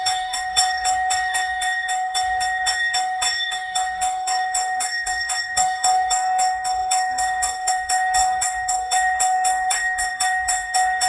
Sound effects > Other
Glass applause 11
A series of me recording multiple takes in a medium sized bedroom to fake a crowd. Clapping/talking and more original applause types, at different positions in the room. This glass applause series was done with different glasses and coffee spoons. With hindsight, I should have done some with water in them... Recorded with a Rode NT5 XY pair (next to the wall) and a Tascam FR-AV2. Kind of cringe by itself and unprocessed. But with multiple takes mixed it can fake a crowd. You will find most of the takes in the pack.